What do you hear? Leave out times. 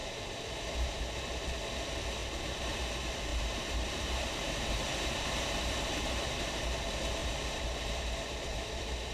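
Steady wind rush and buffeting on the microphone of a moving motorbike, mixed with engine and road noise.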